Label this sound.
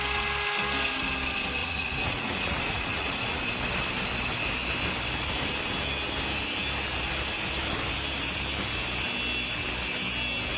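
angle grinder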